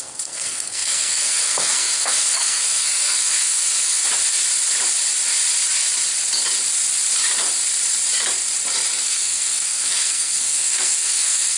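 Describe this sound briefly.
Fried rice sizzling loudly in a hot metal wok.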